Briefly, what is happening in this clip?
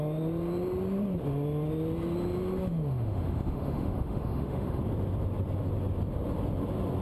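Suzuki Bandit 1200S inline-four engine accelerating hard through the gears.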